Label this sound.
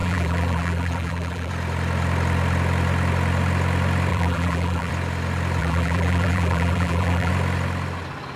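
truck engine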